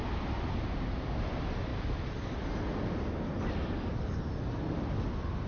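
Wind buffeting the microphone over the steady wash of surf breaking on the beach.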